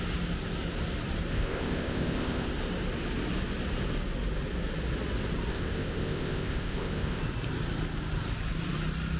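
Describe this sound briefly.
City street traffic: cars and motorcycles running past on a rain-wet road, a steady wash of engine and tyre noise.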